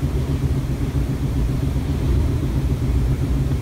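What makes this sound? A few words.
hum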